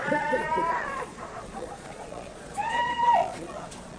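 Two drawn-out, high-pitched vocal cries from a person: a wavering one in the first second and a shorter held one about three seconds in.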